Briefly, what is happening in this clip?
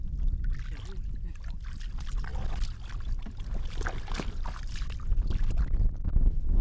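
Wind rumbling on the microphone.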